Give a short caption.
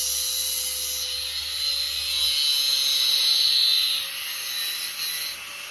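Electric angle grinder running with a steady whine and a high hiss that swells and eases as the disc works on a steel rod.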